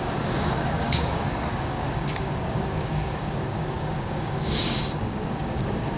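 Steady low kitchen background hum with a few faint clicks of utensils, and a short scrape about five seconds in as a metal spatula lifts a salmon fillet from a copper pan.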